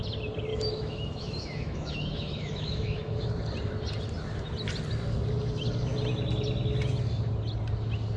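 Several birds singing and chirping from the shoreline trees, over a steady low hum that grows a little louder in the second half.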